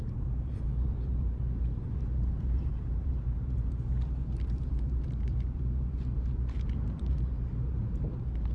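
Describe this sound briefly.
Steady low rumble of wind buffeting the microphone.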